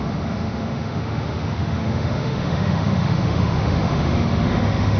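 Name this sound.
diesel railcar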